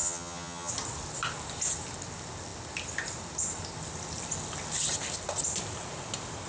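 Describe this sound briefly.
Battered onion rings frying in a pan of oil heated to about 375 degrees: scattered crackles and pops over a low steady hiss.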